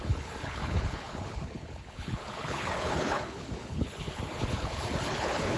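Small Black Sea waves breaking and washing up a pebble beach, with one surge of surf about three seconds in and another near the end. Wind buffets the microphone with a low rumble.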